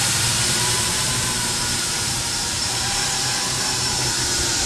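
7-inch quadcopter with 3D-printed eight-blade propeller hubs (32 folding blades) flying low: a steady whir of motors and many-bladed propellers with several held tones over a hiss. The drone is quiet for its size, a sign of the low thrust these hubs give.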